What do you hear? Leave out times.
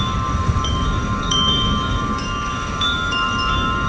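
Wind chimes ringing.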